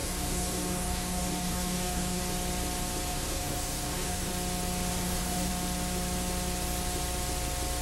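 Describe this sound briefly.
Steady electrical hum under a layer of hiss.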